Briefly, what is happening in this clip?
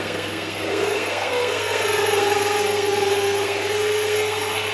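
Sieg C6 metal lathe running while a twist drill in the tailstock chuck is fed into aluminium bar stock, opening the hole out wide enough for a boring bar.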